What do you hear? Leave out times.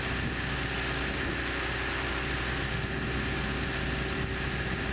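Align T-Rex 600ESP electric RC helicopter in flight, heard from a camera on its airframe: steady whine of the motor and drive gears over the noise of the spinning rotor.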